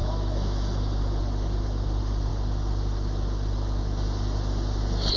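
Steady low electrical hum under a constant hiss, with a short, high hissing sound about five seconds in.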